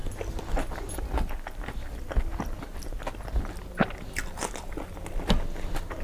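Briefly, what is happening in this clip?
Close-miked mouth sounds of a person eating with her hands: chewing, biting and some crunching of food, with many small wet clicks throughout.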